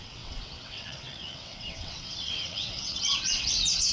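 A songbird singing over a low background rumble: scattered high chirps at first, then from about halfway a busier run of quick, repeated sweeping notes that grows louder toward the end.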